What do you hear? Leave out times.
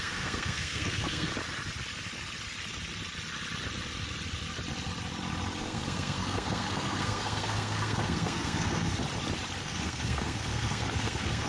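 Street traffic in slushy snow: car engines running over a steady wash of noise.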